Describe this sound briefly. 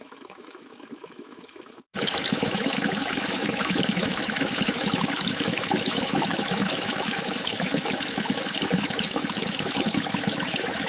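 A small forest stream running with a steady rush of water.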